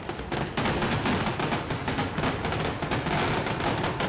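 Aerial fireworks finale barrage: many shells and crackling stars bursting in quick succession, a dense, unbroken string of bangs and crackles.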